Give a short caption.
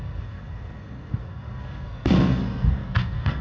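Aerial firework shells bursting.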